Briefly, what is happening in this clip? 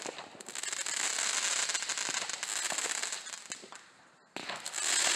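Consumer fireworks shooting up sparks with a loud, dense hissing crackle.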